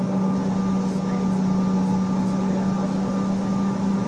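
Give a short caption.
Cabin noise of a CRJ700 regional jet taxiing, heard from a seat over the wing: the rear-mounted General Electric CF34 turbofans and the air conditioning make a steady drone, with a strong low hum and a fainter high whine.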